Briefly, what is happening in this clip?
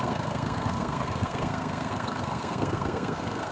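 A small engine running steadily.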